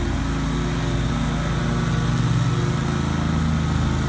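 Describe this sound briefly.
A 2003 Great Dane 52-inch stand-on mower's engine running steadily under load as the deck cuts through tall grass.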